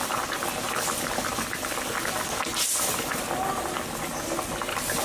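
Thin curry (jhol) bubbling at a rolling boil in a wok, full of small pops and a steady hiss. About two and a half seconds in there is one short, louder splash as pieces of raw eggplant are dropped into the boiling curry.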